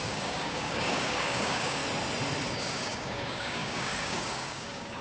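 Steady machinery noise of a car assembly line, with a hiss that swells for a couple of seconds about half a second in.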